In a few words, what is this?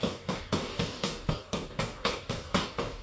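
punching bag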